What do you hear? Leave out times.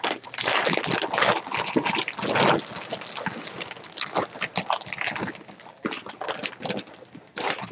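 Clear plastic bag crinkling and rustling in irregular bursts as it is handled.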